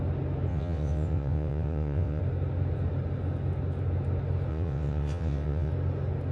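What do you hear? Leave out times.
Steady low rumble with a rushing hiss from water pouring through the dam.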